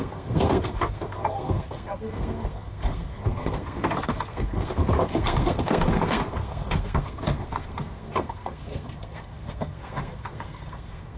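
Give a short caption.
Anglers cranking fishing reels while fighting hooked yellowtail from a boat, with frequent sharp clicks and knocks of gear, over a steady low hum. Indistinct voices come through now and then.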